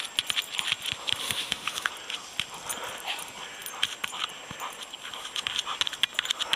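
A German shepherd digging and burrowing with its nose in deep powder snow after a ball: rapid crunching and scuffing of snow, busiest near the end, with the dog's breathing.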